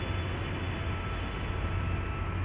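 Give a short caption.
Busy road traffic under an overpass.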